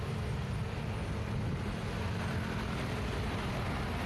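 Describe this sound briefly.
Street traffic of motor scooters and trucks: a loud, steady low engine rumble under the even hum of vehicles running and passing close by.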